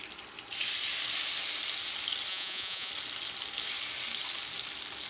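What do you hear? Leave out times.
Nigella seeds crackling and popping in hot mustard oil in a kadai.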